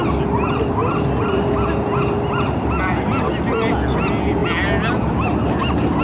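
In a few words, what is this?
bird flock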